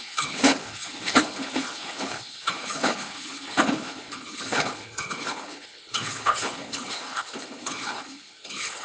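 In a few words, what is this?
stirring pan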